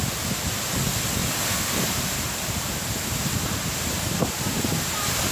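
Wind buffeting the microphone in an irregular low rumble, over the steady rush of rough high-tide surf breaking on the beach.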